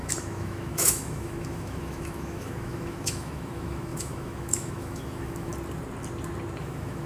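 Mouth sounds of a person eating rice and fish by hand: quiet chewing with a few short, sharp wet clicks and smacks, over a faint steady hum.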